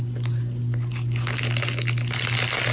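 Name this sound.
plastic wrapper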